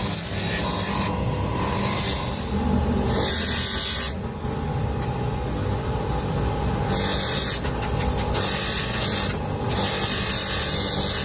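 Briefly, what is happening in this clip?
A small steel jack part pressed against a spinning abrasive polishing wheel on an electric bench buffing motor: a steady hissing rub over the motor's hum. The rub breaks off and starts again many times as the part is lifted and turned.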